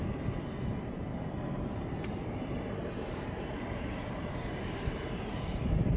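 Steady drone of the Goodyear Zeppelin NT airship's propeller engines passing overhead, with a few faint steady tones in it. A heavier low rumble comes in about five and a half seconds in.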